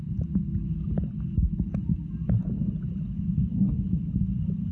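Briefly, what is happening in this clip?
Water heard through a submerged camera microphone: a muffled low rumble with scattered knocks and clicks.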